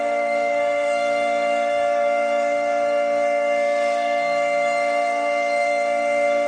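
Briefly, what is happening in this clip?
Federal Signal 2T22A dual-tone outdoor warning siren sounding its Alert signal: a loud, steady two-tone chord held at one pitch, neither rising nor falling.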